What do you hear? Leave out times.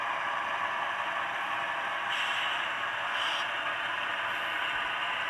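HO scale model hopper cars rolling along the track, a steady rolling hiss with three faint clicks.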